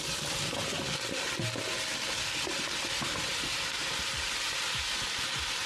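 Diced celery, carrot and pumpkin tipped into hot olive oil in a Dutch pot, sizzling steadily, with scattered light knocks of pieces landing in the pot.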